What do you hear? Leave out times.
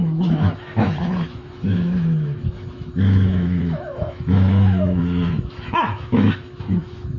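Dogs growling in play.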